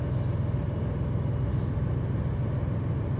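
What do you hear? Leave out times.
Fire engine's diesel engine running steadily at the hydrant-supplied fireground, driving its pump to supply the charged hose lines; a loud, even low hum that does not change.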